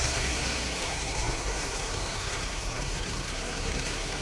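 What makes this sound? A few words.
motorcycle engine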